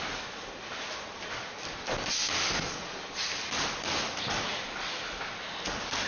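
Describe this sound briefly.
Boxing gloves landing punches in sparring: sharp thuds and slaps, about nine in all, some in quick pairs and runs of three.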